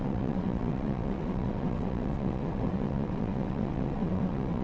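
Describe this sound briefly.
Steady mechanical hum with a low drone, unchanging throughout and with no distinct clicks.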